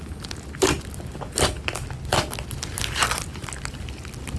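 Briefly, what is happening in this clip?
Hands squeezing and stretching glossy slime, giving a dense run of sticky clicks, crackles and pops that come in clusters with brief quieter pauses.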